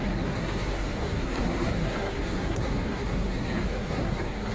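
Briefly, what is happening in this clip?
Tornado wind blowing hard around a car, heard from inside as a loud, steady rushing noise like a passing freight train, with a few faint clicks on top.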